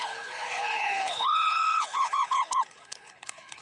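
Sideline spectators shouting and cheering a running child on, several voices overlapping, with one long drawn-out yell about one and a half seconds in followed by a few quick repeated shouts. The cheering dies down near the end, leaving scattered clicks.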